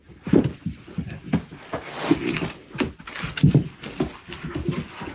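Two poodles play-wrestling on a parquet floor: irregular scuffling, with claws scrabbling and paws and bodies knocking on the wood, starting about half a second in.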